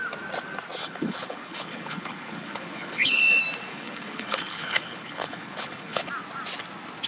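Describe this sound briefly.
Scattered faint clicks and knocks.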